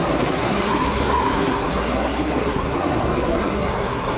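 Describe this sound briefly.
Tram running along its rails.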